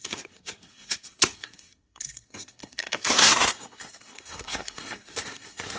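Scissors snipping open a padded paper mailer, then the envelope's paper crinkling and tearing as a cardboard-stiffened item is pulled out. The loudest part is a rasping tear about three seconds in, followed by steady rustling.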